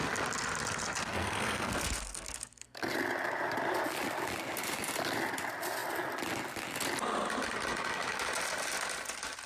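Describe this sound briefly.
Many glass marbles rolling down a perforated slope and knocking into one another, a dense, continuous clatter of clicks. It cuts out briefly a few times.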